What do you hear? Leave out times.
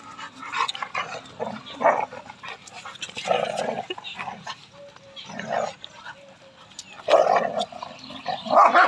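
A young Rottweiler and a black Labrador growling and barking at each other in short bursts as they wrestle.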